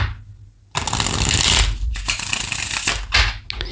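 A deck of tarot cards being shuffled by hand: a dense rustle of cards starting about a second in and lasting about two seconds, then a couple of sharp clicks near the end.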